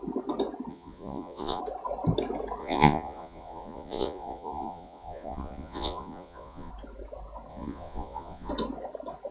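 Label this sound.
computer mouse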